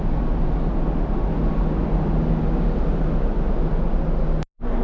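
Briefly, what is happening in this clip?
Steady low drone of a ferry's engines and onboard machinery heard on the open deck, with a constant deep rumble under a few held low tones.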